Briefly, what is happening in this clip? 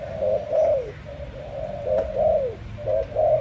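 Dove cooing.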